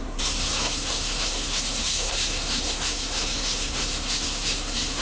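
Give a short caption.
Shellac polishing pad (a cloth-wrapped wad) rubbed over a wooden surface in French polishing.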